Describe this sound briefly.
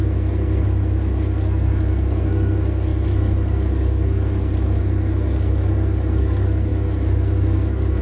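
Large diesel engine idling with a steady low drone, heard from inside a haul truck's cab.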